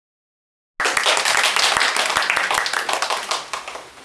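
Total silence for the first second, then a group of people applauding, cutting in suddenly and thinning out near the end.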